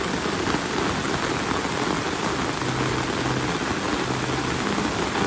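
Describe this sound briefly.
Steady rain falling, an even hiss of rain on surfaces.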